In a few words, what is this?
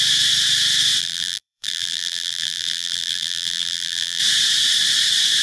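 insects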